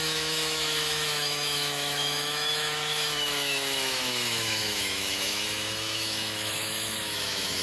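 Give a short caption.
Two-stroke rotary saw cutting into the sheet metal at the front of a burning car, its engine note sagging as the blade bites.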